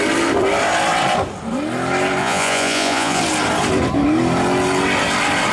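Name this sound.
race car engine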